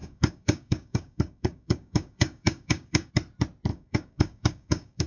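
Meat tenderizer mallet pounding butterflied pork chops flat on a cutting board: a steady run of about four blows a second that stops near the end.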